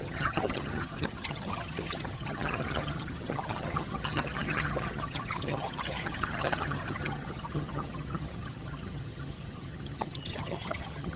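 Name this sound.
kayak paddle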